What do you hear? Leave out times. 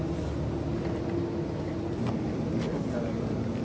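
An engine running steadily with a low hum.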